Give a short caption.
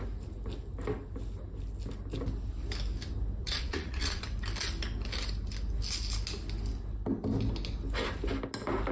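Metal utensils clinking and tapping against a small glass bowl in a run of light, irregular clicks.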